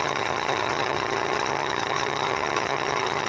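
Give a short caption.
Volvo FM12 truck's six-cylinder diesel engine idling steadily just after start-up, run with an oil line opened for a pressure test; the oil pressure is not very strong.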